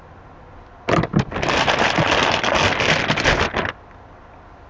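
Small plastic hand-gel bottles being handled and rummaged through in a pile. A few sharp clicks come about a second in, then about two and a half seconds of dense clicking and rustling that stops suddenly.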